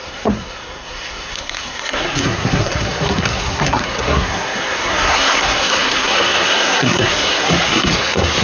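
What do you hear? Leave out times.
River current rushing and lapping around a kayak.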